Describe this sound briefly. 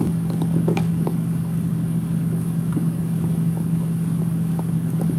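Bernese mountain dog gnawing on a large chew bone: scattered soft clicks and scrapes of teeth on the bone, over a steady low hum.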